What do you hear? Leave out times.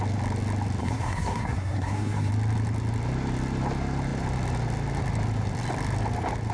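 Off-road vehicle engine running steadily while driving along a dirt trail, its pitch shifting up and down a couple of times as the revs change.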